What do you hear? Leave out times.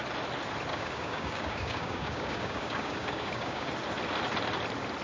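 Steady rain falling, an even hiss with scattered faint drop ticks over a low rumble.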